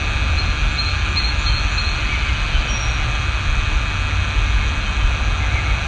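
Steady background noise: a low rumble and hiss with a faint, steady high-pitched whine over it.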